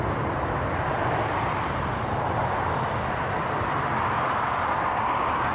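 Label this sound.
jet engine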